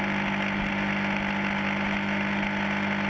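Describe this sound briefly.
Cruiser motorcycle engine running at a steady cruising speed, under wind and road noise.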